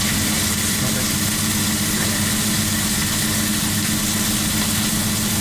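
Pieces of meat sizzling on a hot flat-top griddle, a steady hiss, over the constant low hum of a kitchen extractor fan.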